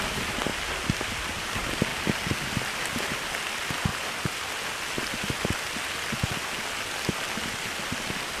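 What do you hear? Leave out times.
Steady rain falling through the woods, an even hiss with many separate drops ticking sharply close by.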